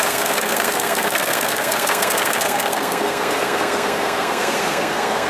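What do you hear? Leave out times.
Heavy-duty 81500CZ overedging sewing machine running at speed, a fast, even stitching clatter as it sews a thick rope onto a net border.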